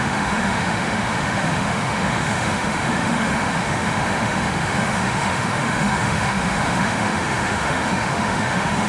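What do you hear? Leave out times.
BNSF freight train of hopper cars rolling past a grade crossing: a steady rumble and clatter of steel wheels on the rails, without a break.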